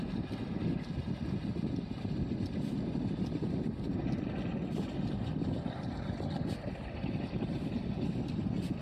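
Small petrol engine running steadily, driving a water pump with hoses laid into the dig hole. A few faint scrapes and clicks come from a shovel in wet sand.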